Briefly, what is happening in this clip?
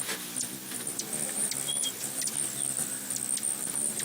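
Hummingbirds hovering at a feeder: the low buzz of their wingbeats.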